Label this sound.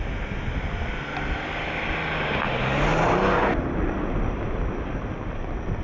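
SUV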